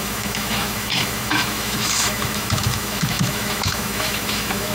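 Typing on a computer keyboard: a handful of separate keystroke clicks, irregularly spaced, with two sharper strokes about a second in and near four seconds in.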